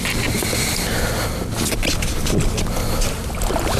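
Handling noise on a body-worn camera as the angler fights a hooked fish: jacket sleeves rustling across the microphone and scattered irregular knocks, over a low rumble of wind.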